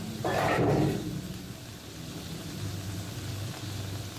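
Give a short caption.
Chopped carrots, chayote and meat sizzling in a frying pan with a steady hiss while a spatula stirs them, knocking against the pan several times.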